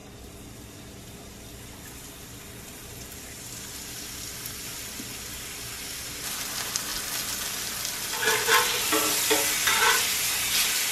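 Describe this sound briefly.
Seasoned chicken breasts frying in hot olive oil in a cast-iron skillet.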